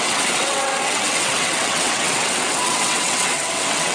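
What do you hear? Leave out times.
Container freight train rolling past at close range, a steady rumble of steel wheels on rail with occasional clacks and brief, thin wheel squeals.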